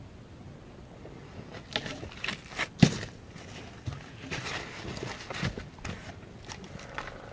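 Dry wooden poles and branches being handled: irregular knocks and snaps, the sharpest about three seconds in, followed by lighter crackling and rustling as a long pole is lifted and moved through brush.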